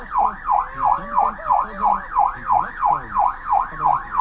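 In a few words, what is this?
police siren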